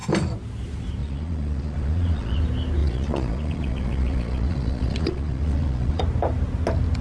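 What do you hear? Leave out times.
Metal clinking and tapping as the threaded rod, washers and nuts of a homemade bearing press are handled and fed through a boat's shaft log.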